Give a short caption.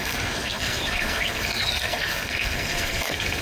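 Outdoor ambience with birds chirping, and scattered light taps and clicks of meat and utensils being handled.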